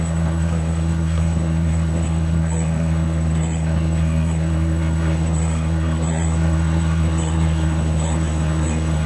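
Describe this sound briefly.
Heavy diesel engine of earth-moving machinery running steadily at a constant speed, a low drone that grows slightly louder over the stretch.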